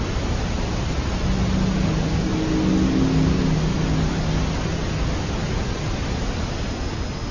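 Steady hiss of TV static that cuts in abruptly. Faint low pitched sounds lie under it around the middle. About six seconds in, a loud, piercing high tone joins the hiss.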